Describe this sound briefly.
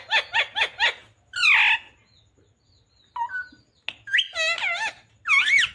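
Rose-ringed (Indian ringneck) parakeet calling.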